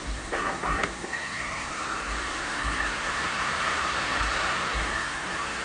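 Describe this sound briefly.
Laptop DVD drive spinning up and seeking while it reads a boot disc: faint clicks and whines that glide up and down in pitch.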